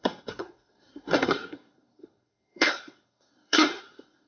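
Glass carafe being pulled out of a coffee maker and handled: a few quick clicks, a scrape about a second in, then two sharp knocks of glass and plastic about two and a half and three and a half seconds in.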